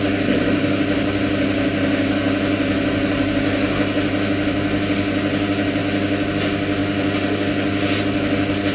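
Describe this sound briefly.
Steady low electrical hum.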